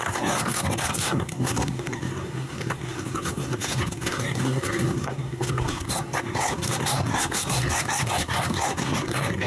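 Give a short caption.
Felt-tip marker scratching on paper while a plastic Spirograph gear wheel is rolled around inside its toothed ring, its teeth giving faint, rapid clicking.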